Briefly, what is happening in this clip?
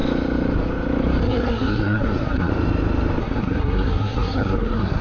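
Honda CRF250 single-cylinder motorcycle engine running under way.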